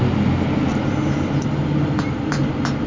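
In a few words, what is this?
machine hum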